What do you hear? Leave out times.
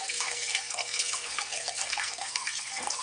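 Steady running water from a small filter-fed waterfall pouring into a pond, with a faint steady hum under it.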